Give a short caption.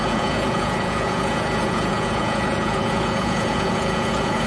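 Groundnut picking machine driven off a tractor's PTO shaft, running steadily: an even mechanical clatter with a constant high whine over the low engine sound.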